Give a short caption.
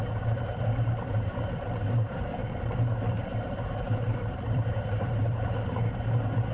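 Steady mechanical hum and rumble of a bicycle's wheels rolling along a steel sky-cycling cable, with a strong low drone.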